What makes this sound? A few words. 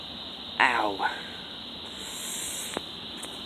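voice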